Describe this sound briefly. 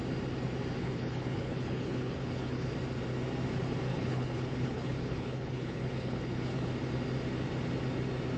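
Steady engine and road noise inside a moving truck's cabin at cruising speed, with a constant low hum and no change in pitch.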